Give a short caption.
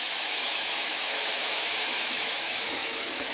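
Roco H0-scale model train running fast on the layout's track: a steady whirring rush of motor and wheels on rail.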